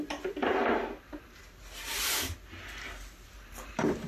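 Gochugaru (Korean chili powder) poured from a paper carton into a small soju glass: light clicks, a short rustle and a soft hiss of pouring powder, then a sharp knock about four seconds in as the glass is handled over the pan.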